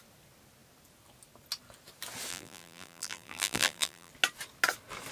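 Clatter of dishes and utensils at a meal: scattered sharp clicks and knocks, sparse at first and coming thick in the second half, with a brief hiss about two seconds in.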